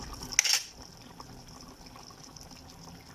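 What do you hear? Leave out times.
Pan of chicken stew simmering quietly, with a faint steady liquid sound.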